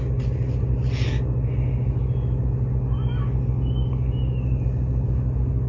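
A steady low engine drone runs throughout, unseen and unchanging. Over it come a couple of brief rustles, about half a second and a second in, as a freshly caught fish flaps on the dry leaf litter, and a few faint short high chirps.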